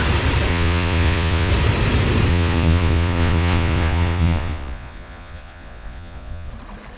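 Freight train wagons rolling past on the rails: a loud, steady rumble that drops away sharply about four seconds in. After that, the quieter, even rush of a shallow stream.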